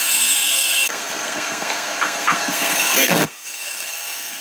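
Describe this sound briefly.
Cordless drill running in several stretches as it bores into pine boards, with sharp knocks in between.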